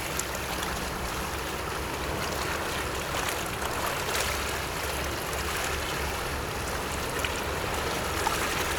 萊萊地質區, Gongliao District - waves
Rocks and waves, Very hot weather, Traffic Sound
Zoom H6 MS+ Rode NT4
Gongliao District, New Taipei City, Taiwan, 29 July 2014